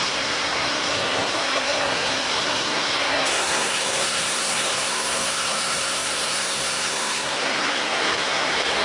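Steady, loud hissing rush of machinery running in a CNC router workshop, with no clear beat or tone.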